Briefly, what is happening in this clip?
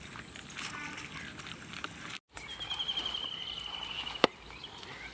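Rustling and handling of a wet woven sack at the water's edge.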